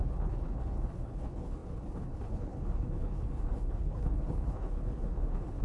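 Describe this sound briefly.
Fiat Uno Economy driving slowly: a steady low engine and tyre rumble.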